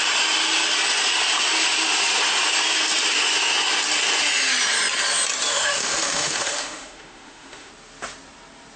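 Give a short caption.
Electric hand mixer beating boiled sweet potatoes and their cooking water in a stainless steel pot, its motor running with a steady hum.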